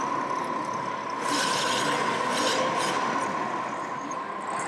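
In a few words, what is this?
RC model machine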